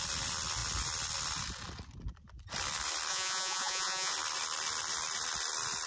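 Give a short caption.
Power ratchet spinning out the valve-cover bolts on a Cummins 6.7 diesel engine.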